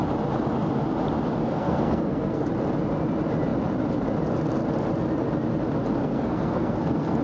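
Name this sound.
airliner cabin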